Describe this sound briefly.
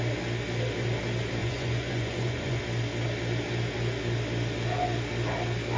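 A steady low machine hum, like a fan or appliance running, with faint short sounds coming and going above it.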